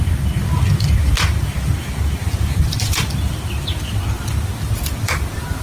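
Duct tape being cut and picked off with a knife: three sharp clicks and snaps about two seconds apart over a low rumble.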